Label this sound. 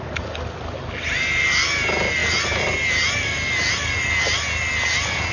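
electric reel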